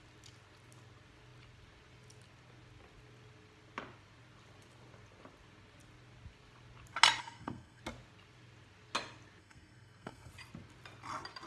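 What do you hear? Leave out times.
Metal spoon and fork clinking and scraping against ceramic plates and a bowl: a few scattered clinks.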